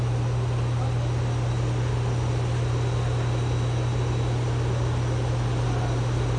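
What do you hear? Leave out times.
A loud, steady low machine drone.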